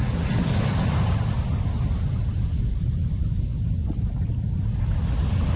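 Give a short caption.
Wind buffeting the camera's microphone as a steady low rumble, over the wash of surf, which swells a few times as waves run up the beach.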